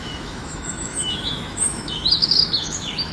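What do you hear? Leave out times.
Small garden songbirds calling and singing, a busy run of short, high chirps and trills that come and go all through, over a faint low background hum.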